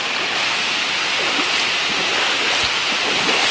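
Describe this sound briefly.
Steady rush of water at a dam, with wind buffeting the microphone.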